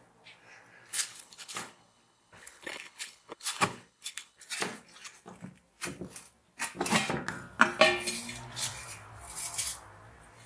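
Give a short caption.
Gloved hands handling and lifting the rusty metal lid of an old butter churn's container: scattered light knocks, scrapes and rustles of metal.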